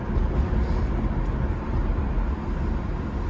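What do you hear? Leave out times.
Steady low road and engine rumble of a car driving along city streets, with tyre hiss swelling as traffic passes.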